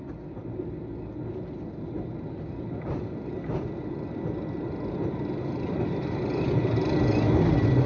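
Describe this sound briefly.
Electric tram passing.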